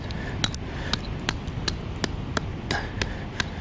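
A steel rock hammer tapping repeatedly on layered sandstone: a steady run of sharp, light strikes, about three a second. The tapping tests the rock's hardness, which turns out harder in some places and softer towards the middle.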